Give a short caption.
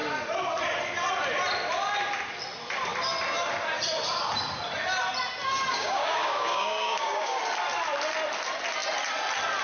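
Basketball game in a gym: a ball dribbling on the hardwood floor amid players' and spectators' shouts, echoing in the large hall.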